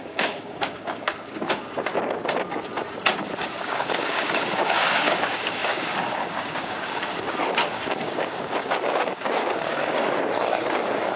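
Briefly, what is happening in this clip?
A lobster boat's engine running hard with water churning as it strains on a tow rope to pull a grounded boat off the shore, with wind buffeting the microphone.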